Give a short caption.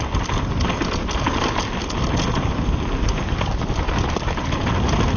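Wind rushing over the microphone of a camera on a mountain bike riding downhill, with the tyres rolling over a gravel-and-dirt trail and many small clicks and rattles from the bike jolting over bumps.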